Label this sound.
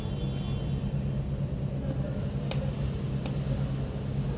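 remote control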